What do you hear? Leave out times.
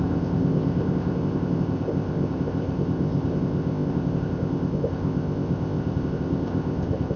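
Steady running noise inside the cabin of an E2-series Shinkansen travelling at speed.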